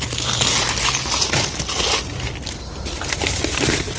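Plastic-wrapped grocery packages crinkling and rustling as they are handled and set down, with a scatter of light knocks.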